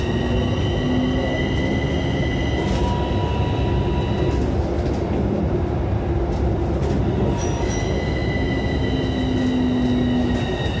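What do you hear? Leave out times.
Keikyu electric train pulling away and gathering speed.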